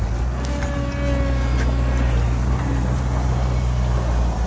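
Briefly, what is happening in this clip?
Caterpillar 906M compact wheel loader's diesel engine running steadily, its level rising and falling as it moves snow with its plow.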